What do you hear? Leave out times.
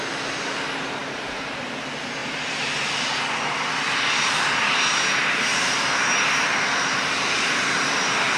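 Boeing 737-500's CFM56 jet engines running at taxi power as the airliner taxis in toward the gate.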